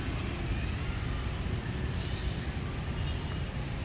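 Steady city street traffic noise: a continuous wash of passing vehicles, heaviest in the low end.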